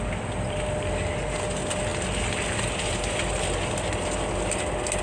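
Steady low rumble of handling noise on a handheld camera's microphone as it moves through undergrowth. A few light rustling clicks come near the end.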